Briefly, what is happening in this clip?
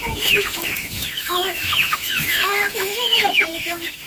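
A flock of young chickens peeping and clucking: many short, high, falling cheeps overlap throughout.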